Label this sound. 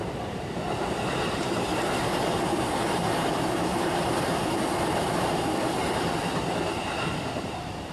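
level crossing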